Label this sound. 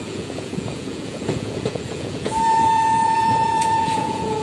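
train horn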